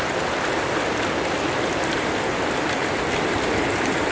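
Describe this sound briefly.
Steady hiss of storm rain and wind as a squall line passes.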